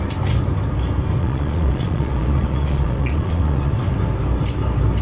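Close-up eating sounds: chewing and wet mouth noises, with scattered small crackles and clicks as fingers pick at cooked shell-on shrimp and rice. A steady low hum runs underneath.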